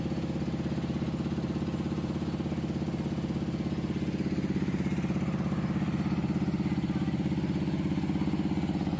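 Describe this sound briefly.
An engine running steadily at an even speed, with no revving.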